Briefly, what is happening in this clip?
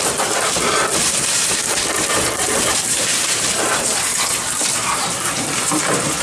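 Water from a garden hose spraying and splashing over engine-bay parts while they are scrubbed with a brush: a steady hiss with irregular scratchy strokes.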